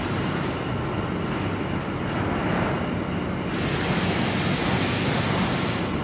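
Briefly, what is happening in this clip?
Steady machinery noise of a melamine board lamination factory floor.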